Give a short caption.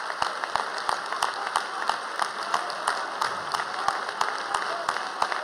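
A large audience applauding in a sustained ovation.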